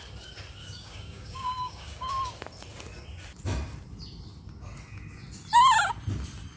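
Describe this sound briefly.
Baby monkey crying in a series of short, wavering high-pitched cries: two soft ones.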